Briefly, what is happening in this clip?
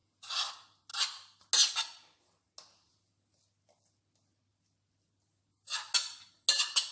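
Spoon knocking against a plate as pastry cream is scraped off it onto the dough.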